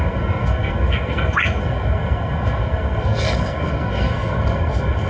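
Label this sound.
dog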